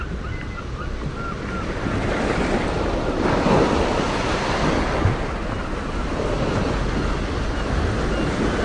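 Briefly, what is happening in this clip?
Small waves washing onto a stony sea shore, swelling louder a few times, with some wind on the microphone. Over it a bird calls in long runs of quick, repeated chirps.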